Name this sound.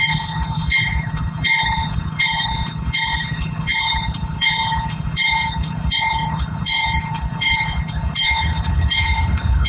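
crossing bell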